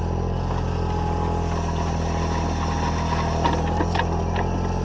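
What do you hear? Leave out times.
Takeuchi TB014 mini excavator's engine running steadily as it works, with a few sharp clanks and scrapes of the bucket on gravel.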